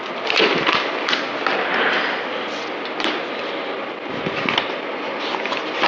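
Scattered sharp clicks and light knocks from handling papers and objects at a desk, over a steady background hiss; the sharpest, a single click, comes about three seconds in.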